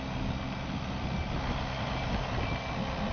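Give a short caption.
Diesel mini excavator engine running steadily at high revs.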